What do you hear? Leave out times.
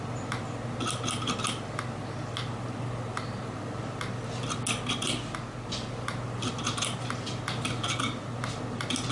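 Irregular small clicks and scrapes of metal work on the single coil of an EHPro Bachelor X RTA while the freshly fitted 0.27-ohm coil is dry-fired (glowed in). A steady low hum runs underneath.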